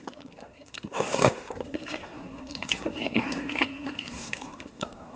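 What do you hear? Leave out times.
A person slurping and chewing Korean spicy ramyeon noodles, a run of irregular wet mouth clicks and slurps.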